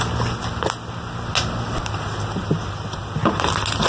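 Cookies-and-cream slime, made with cornstarch instead of clay, being stretched and squeezed by hand. It is mostly quiet, with a few faint sticky pops and clicks and a small cluster of them near the end as the slime is squeezed.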